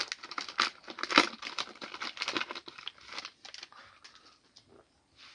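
Foil trading-card pack wrapper being torn open and crinkled by hand, a dense crackling for about four seconds that dies away to a few faint rustles as the cards are slid out.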